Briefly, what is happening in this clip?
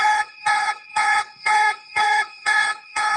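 Fire alarm horn sounding in march time.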